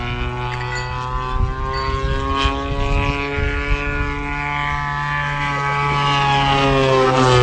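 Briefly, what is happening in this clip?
Radio-controlled model airplane in flight, its motor and propeller making a steady hum that drifts slowly in pitch.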